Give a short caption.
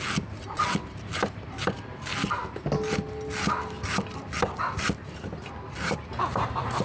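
Cleaver chopping on a wooden cutting board.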